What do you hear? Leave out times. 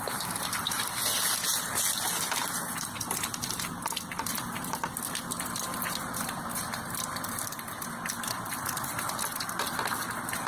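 Water rushing and spraying from a burst water heater supply line, a steady rush with scattered sharp clicks.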